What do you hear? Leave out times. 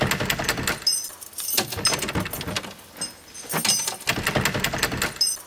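A key rattling and turning in an old door lock.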